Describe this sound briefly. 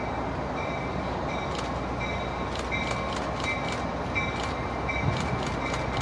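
A pair of Caltrain diesel locomotives, led by EMD F40PH 901, rolling slowly along the track with their diesel engines running and a steady high whine over them.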